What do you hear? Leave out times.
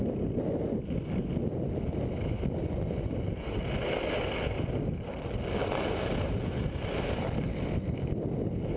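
Wind buffeting the microphone of a camera carried by a skier moving fast downhill, a loud steady rush.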